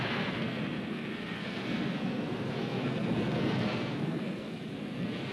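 Volcanic eruption rumbling: a continuous, deep, noisy roar with no distinct blasts, swelling about two seconds in and easing near the end.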